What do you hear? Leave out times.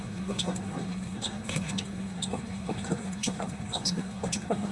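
Soft, sticky squishing with many small irregular clicks as buttery cookie dough is pressed flat and rolled between the palms, over a steady low hum.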